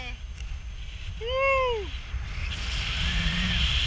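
A person's whoop: one call that rises and falls in pitch, about one and a half seconds in, just after the falling end of an earlier cry. Under it runs a steady rumble of airflow on the microphone of a paraglider in flight, and a higher wind hiss grows louder near the end.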